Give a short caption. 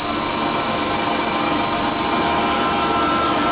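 Emco band saw running and cutting a thin sheet fed by hand.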